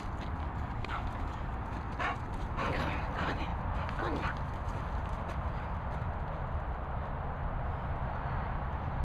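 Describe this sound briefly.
Steady wind and handling noise on a handheld camera's microphone.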